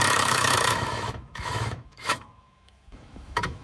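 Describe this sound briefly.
Hand work on the rusty metal parts of an old chop saw.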